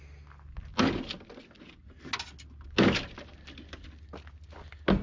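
Pry bar prying and striking at an RV's power cord compartment, with a handful of sharp cracks and knocks as the compartment breaks loose. The loudest strikes come about a second in, about three seconds in and near the end.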